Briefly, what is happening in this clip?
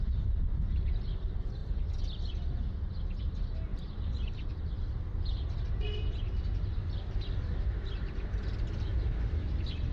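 Wind buffeting the microphone with a heavy, unsteady low rumble.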